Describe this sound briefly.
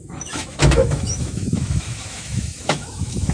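Whirlwind wind rushing and buffeting the phone microphone, with a steady hiss and a few sharp knocks.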